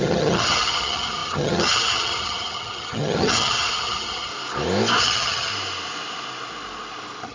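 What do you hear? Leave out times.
Seat Leon Cupra 280's 2.0 TSI turbocharged four-cylinder engine, fitted with an open cone-filter induction kit, idling steadily.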